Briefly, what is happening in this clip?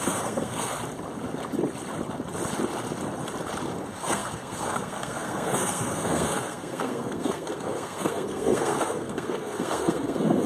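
Wind buffeting the microphone and water slapping and rushing along the hull of a 1988 Bauer 10 sailing dinghy under sail through light chop, rising and falling in uneven swells.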